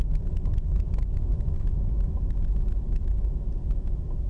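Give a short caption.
Car cabin noise while driving: a steady low rumble of engine and tyres, heard from inside the car.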